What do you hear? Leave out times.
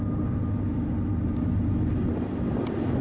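A BNSF ES44C4 diesel-electric locomotive.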